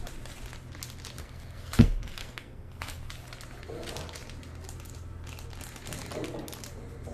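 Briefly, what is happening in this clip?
Foil trading-card pack wrappers crinkling and cards being handled, with scattered crackles and a few sharp clicks.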